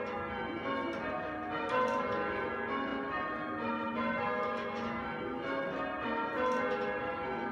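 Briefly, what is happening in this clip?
A ring of eight Taylor tower bells, cast in 1898 and 1901, rung full circle by ropes in change ringing. The strokes follow one another in an even, unbroken stream of overlapping ringing tones.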